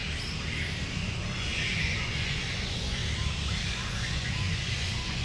Soundscapes > Urban
Hundreds of flying foxes (acerodon jubatus) at Puerto Galera. (take 5) I made this recording at dusk, in Puerto Galera (Oriental Mindoro, Philippines) while hundreds (maybe thousands ?) flying foxes were screaming and flying. In the background, one can hear some noise and hum from the town. Recorded in July 2025 with a Zoom H5studio (built-in XY microphones). Fade in/out applied in Audacity.